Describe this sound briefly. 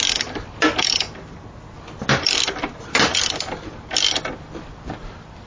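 Ratchet wrench clicking in short bursts of strokes as it turns a motorcycle lift jack to raise the back of the bike.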